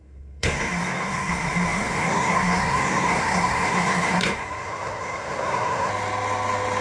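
Dayton electric motor and gearbox of a Sherline lathe's added power feed, driving the carriage along the bed with a steady whir. It starts suddenly under half a second in, then a click about halfway through is followed by a change in its pitch as it keeps running.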